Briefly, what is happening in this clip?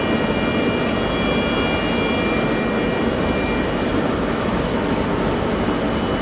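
Koleje Mazowieckie electric multiple unit standing at the platform, its onboard machinery giving a steady hum.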